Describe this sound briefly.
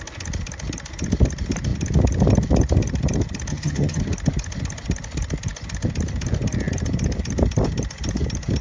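Live-steam model steam locomotive standing with steam pouring from its smokestack.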